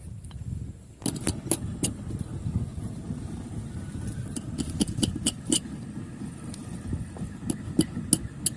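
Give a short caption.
Knife blade cutting and scraping into a green pumpkin's rind and flesh: a run of sharp, irregular clicks and scrapes over a steady low rumble.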